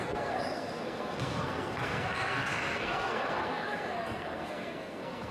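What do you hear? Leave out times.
A basketball bounced on a hardwood gym floor as a player readies a free throw, over a steady murmur of spectator voices in a large, echoing gym.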